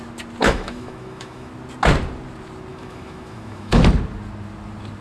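Three sharp slams about a second and a half apart, the last the loudest, over a low steady hum.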